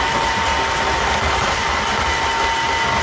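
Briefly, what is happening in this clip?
TAB T6 Pro cordless wet-dry vacuum mop running with a steady high motor whine and airflow hiss while its wet roller head is pushed over a sticky food spill.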